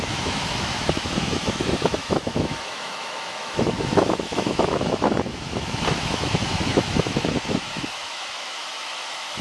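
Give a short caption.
Dyson Air Multiplier bladeless fan base running with its loop removed: the motor and impeller inside the base give a steady, even rush of air out of the open top.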